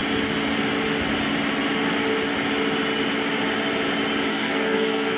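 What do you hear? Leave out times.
Mori Seiki MV-40 CNC vertical milling machine running: a high spindle whine holds steady.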